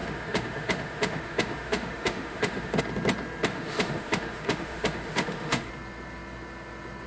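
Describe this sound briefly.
Canon imageCLASS MF733Cdw colour laser printer clicking while it runs its correction cycle. There are two clicks.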